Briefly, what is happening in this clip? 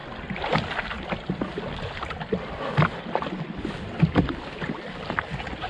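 Water slapping and lapping against the hull of a jet ski sitting on the sea, in many irregular small splashes and knocks, with some wind on the microphone.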